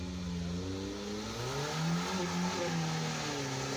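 Off-road 4x4's engine revving up and down under load as it climbs a muddy slope, growing slightly louder as it draws near.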